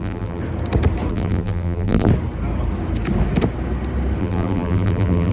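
City bus heard from inside while riding: a steady low rumble of engine and road with a few sharp knocks and rattles. Near the end a steady hum grows louder and a thin whine comes in.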